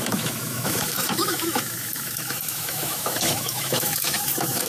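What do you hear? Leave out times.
A vehicle engine running with a steady low hum, under many sharp, irregular knocks and clicks.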